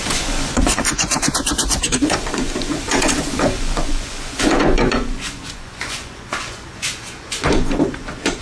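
Hand tools working on the shock's top nut at the upper strut mount: a quick run of ratchet clicks half a second in, then scattered clanks of tools being handled. Near the end an impact wrench hammers briefly as it spins the nut off.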